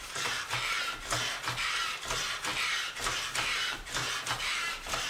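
A 3-tonne jack being pumped by hand, one stroke about every half second, lifting the rear of the vehicle by the frame.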